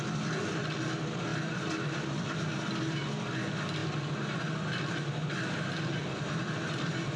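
Automatic thread rolling machine running steadily, its motor and flywheel driving the rolling dies with a continuous low hum.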